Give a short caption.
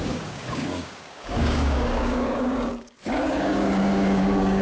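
Grizzly bear growling and thrashing in splashing river water.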